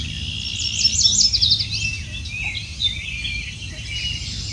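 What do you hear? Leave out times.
Several songbirds singing.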